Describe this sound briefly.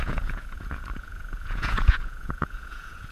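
Irregular knocks and rustles from a fishing rod and spinning reel being handled and worked during a fight with a fish, over a steady mid-pitched hiss.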